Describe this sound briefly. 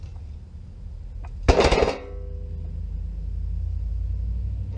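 Wood fire burning in a homemade metal camp stove, heard as a low steady rumble with scattered faint crackles.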